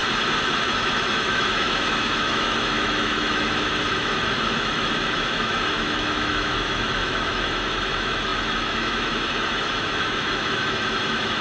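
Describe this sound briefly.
Steady, loud din of machinery running in a ship's engine room, with several constant high whines over a broad rush of noise.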